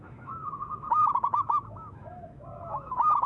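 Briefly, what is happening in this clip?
Zebra dove (perkutut) cooing.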